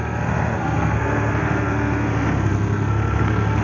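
Diesel tractor engine running steadily, heard from the driver's seat, as the tractor pulls a lowered lift disc harrow.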